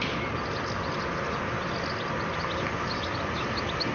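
Outdoor background noise with small birds chirping on and off, over a faint steady hum.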